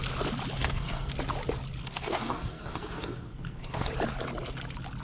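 Shallow water splashing and sloshing in irregular bursts as a small hooked sea robin thrashes at the surface.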